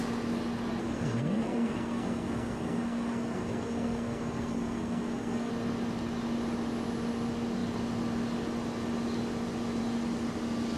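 A steady machine hum over a faint background hiss, with a brief dip and rise in pitch just under one and a half seconds in.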